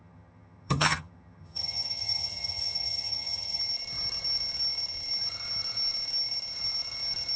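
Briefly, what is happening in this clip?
Twin-bell alarm clock ringing.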